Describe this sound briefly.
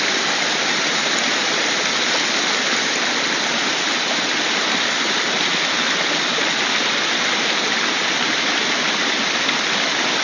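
Small waterfall and the stream below it cascading over rocks: a steady, unbroken rush of falling and running water.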